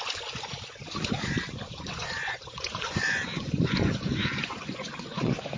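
Small river waves lapping and splashing against a rocky shore in irregular surges, the loudest splash about five seconds in.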